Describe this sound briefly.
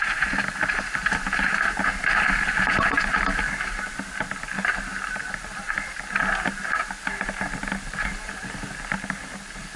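Mountain bike riding down a dirt singletrack: a steady high buzz of rolling tyres and bike.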